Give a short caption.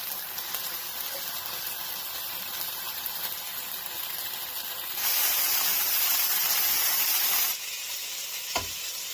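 Food sizzling as it fries: sliced mushrooms in oil in a pot, and later chicken breasts in a non-stick frying pan.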